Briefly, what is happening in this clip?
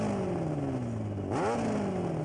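1994 Kawasaki ZX-9R inline-four idling through a Vance & Hines exhaust with its baffle removed. About a dozen quick throttle blips each rise sharply and fall back to idle, bunched in two runs with a short stretch of plain idle between them. The pipe's tone is somewhat nasal but fairly deep.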